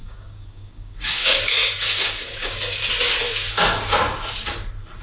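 Trim board being handled on a miter saw table: a scraping, rattling stretch of about three seconds with two sharp knocks, the louder one early on.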